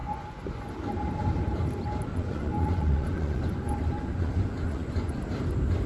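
Steady low rumble of city street noise, with a faint thin whine that comes and goes from about a half to four and a half seconds in.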